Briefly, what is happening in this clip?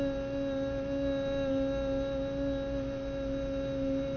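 A woman humming one long note in her lower register with her lips closed, held at a single steady pitch without a break for as long as she can.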